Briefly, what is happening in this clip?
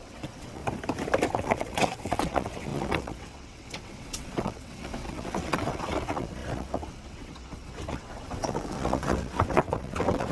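An off-road vehicle on 35-inch tires crawling through a trail obstacle: the engine runs low and uneven.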